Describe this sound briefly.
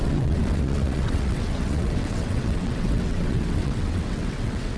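Thunderstorm: low rolling thunder rumbling continuously over steady rain.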